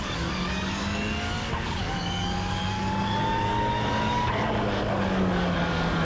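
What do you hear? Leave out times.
Mitsubishi Lancer Evolution VII RS's turbocharged 2.0-litre four-cylinder engine at full throttle, accelerating hard up a hillclimb course. The engine note rises in pitch through each gear and drops back at each gear change.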